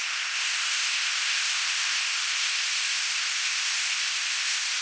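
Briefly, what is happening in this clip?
River rapids rushing over rocks.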